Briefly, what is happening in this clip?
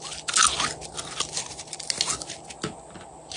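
Glossy gold slime being squeezed, stretched and kneaded by hand, making sticky clicks, pops and crackles. These come in clusters, with quieter stretches between them.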